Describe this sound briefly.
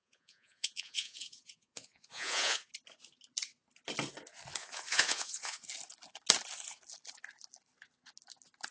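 Plastic shrink-wrap being cut and torn off a trading-card box.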